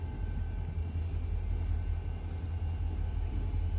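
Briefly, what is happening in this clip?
Freight train rolling past at a grade crossing, with loud rail and wheel noise from its tank cars.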